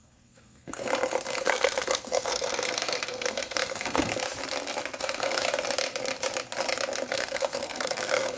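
A large winged insect trapped in a plastic food container, buzzing and rattling its wings against the plastic. The loud, dense rattling buzz starts suddenly about half a second in and keeps going without a break.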